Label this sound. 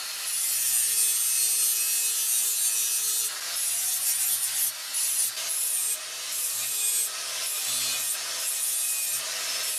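tool scraping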